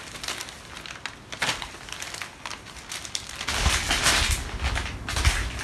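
Newspaper gift wrapping crumpling as it is pulled open, then a thin plastic shopping bag crinkling, louder and busier from about three and a half seconds in as the bag is lifted out and handled.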